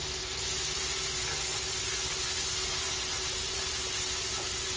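Sliced mushrooms, onions and bell peppers sizzling steadily in butter in a frying pan, stirred with a silicone whisk.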